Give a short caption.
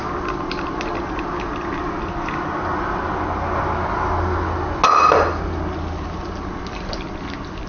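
Boiled red cabbage water poured from a pot through a strainer into a bowl: steady running and splashing liquid.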